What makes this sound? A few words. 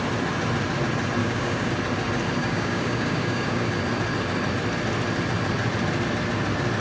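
soft-serve machine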